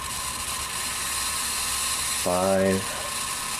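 Steady, faint, high-pitched hiss of corona discharge from a high-voltage electrokinetic lifter (ion craft) running under power. A single short spoken word about two seconds in.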